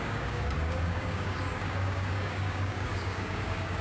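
Steady low rumble of road traffic and nearby car engines.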